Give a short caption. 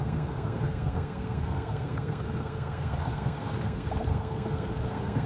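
Max 350 48-volt 2 kW brushless electric outboard running at about half throttle, drawing around 12 amps and 600 watts: a faint steady whine over a low rumble of water and wind.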